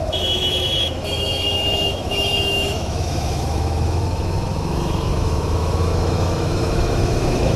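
Hero Hunk motorcycle's single-cylinder engine running at low speed, its pitch rising from about three and a half seconds in as it pulls away. A horn sounds three short times about half a second in, louder than the engine.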